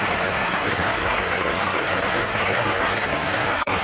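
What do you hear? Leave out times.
Small stream cascading over a rock step into a pool.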